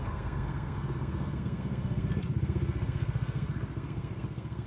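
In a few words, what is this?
lighter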